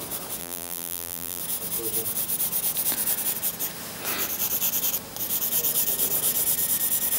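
Graphite pencil shading on sketchbook paper: faint, rapid scratching strokes, about five a second.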